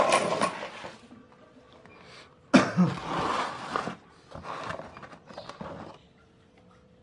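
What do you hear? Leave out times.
Metal motorcycle clutch parts being handled on a workbench: scattered clicks and knocks.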